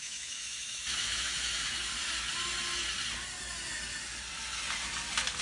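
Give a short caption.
Lego Technic skid steer's small motors and plastic gears whirring as it drives and works its bucket, stopping and starting several times, with a few sharp clicks of plastic bricks.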